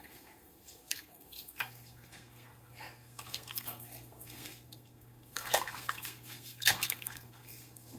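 A spoon stirring a pot full of broth, giving faint sloshing and swirling of liquid, with a couple of louder splashes about five and a half and six and a half seconds in. A faint steady low hum starts about one and a half seconds in.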